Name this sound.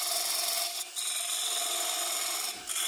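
wood lathe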